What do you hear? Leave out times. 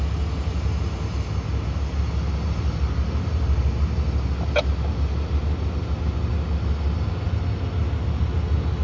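CSX diesel locomotive's engine running with a steady low rumble as the locomotive creeps forward.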